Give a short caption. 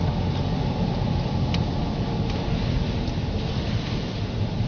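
Car driving on a wet road, heard from inside the cabin: a steady low rumble of engine and tyres, with a few scattered light clicks.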